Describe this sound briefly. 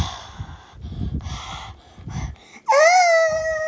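A person voicing a puppet lets out a long, high-pitched scream, held on one pitch and dropping slightly as it ends.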